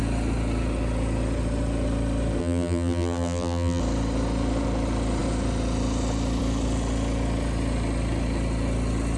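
Boat engine running steadily with the boat under way, an even, unchanging engine note with no change in speed.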